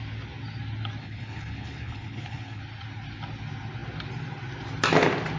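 Hand screwdriver turning a screw into a wooden jig: faint ticks and creaks over a steady low hum, then one brief loud scrape about five seconds in.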